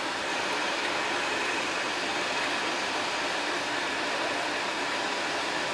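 A train hauled by Class 31 diesel-electric locomotive 31206 running slowly, heard from an open carriage window: a steady, even running noise with no sudden knocks.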